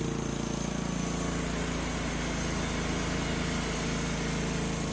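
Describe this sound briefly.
Small gasoline engine of a homemade bandsaw mill running.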